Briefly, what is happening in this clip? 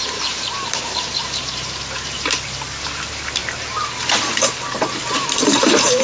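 Scattered knocks and clinks of metal pots and utensils being handled, with water splashing and pouring.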